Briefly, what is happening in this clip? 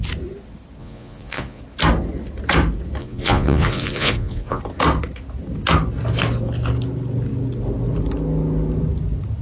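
Hands squeezing, stretching and folding glossy gold glitter slime: a long run of sharp clicks and pops with fine wet crackling between them.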